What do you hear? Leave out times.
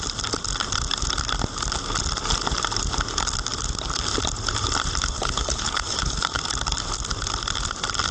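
Heavy rain hitting the 360 camera's housing: a dense, steady patter of drops over a low rumble.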